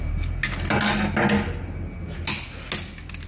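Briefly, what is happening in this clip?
Ratchet and torque wrench working the connecting-rod cap nuts of a Nissan RB25/30 engine: scattered sharp clicks and metal clinks.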